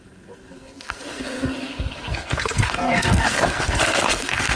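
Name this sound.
honeybee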